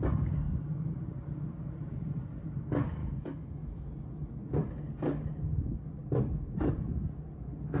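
Alpine mountain coaster cart being hauled up its lift track: a steady low rumble with sharp clacks in pairs every second or two.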